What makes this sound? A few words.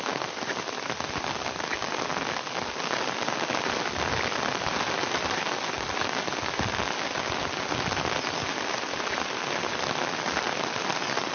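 rain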